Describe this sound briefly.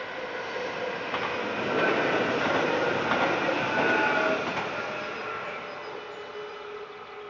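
Electric passenger train passing through a level crossing at speed.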